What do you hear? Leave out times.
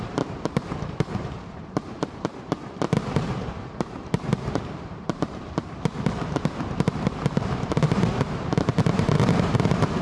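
Aerial fireworks finale.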